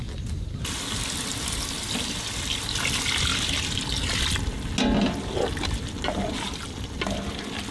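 Water poured from a plastic bottle into a large pot of chicken keema mince, splashing steadily for about four seconds. About four and a half seconds in comes one loud knock, then a ladle stirring the wet mince with scattered scrapes and clicks.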